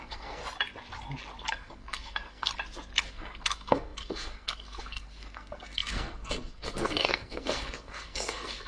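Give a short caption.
Close-miked mouth sounds of someone eating raw arctic surf clam: chewing, biting and wet smacking, many small clicks.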